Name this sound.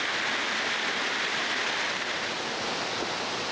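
stream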